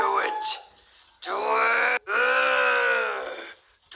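A person's Donald Duck-style voice: a short garbled burst of duck-voice talk, then two long drawn-out groaning cries, the second one longer.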